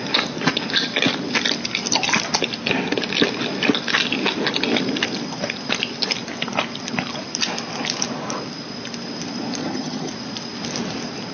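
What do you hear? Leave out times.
Close-miked chewing of a mouthful of kimbap with mayonnaise.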